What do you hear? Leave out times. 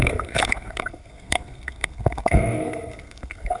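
Underwater sound picked up by a spearfisher's camera.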